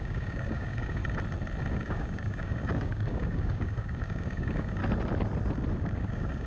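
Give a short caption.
Wind rushing over a bicycle-mounted action camera's microphone while riding, a steady rumbling rush mixed with road noise.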